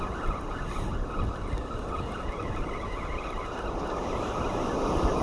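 Wind buffeting the microphone in a steady low rumble, with ocean surf breaking behind it.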